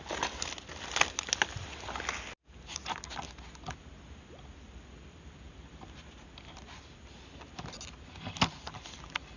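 Close handling noise of a spinning rod and reel: sharp clicks and rustling in the first couple of seconds. After a brief dropout a steady high-pitched drone carries on, with a few clicks, the loudest near the end.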